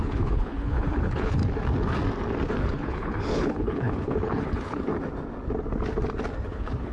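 Wind buffeting the action camera's microphone over the rumble of an electric unicycle rolling along a rough dirt trail, with scattered small knocks and rattles.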